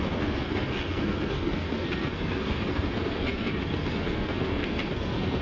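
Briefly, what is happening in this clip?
Freight cars (covered hoppers and tank cars) rolling steadily past: a continuous rumble and clatter of steel wheels on the rails.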